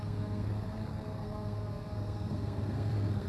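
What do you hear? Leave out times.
Blade 350 QX2 quadcopter's brushless motors and propellers running in flight, heard from its onboard camera: a steady low hum with several whining pitches that drift up and down as the motors adjust speed.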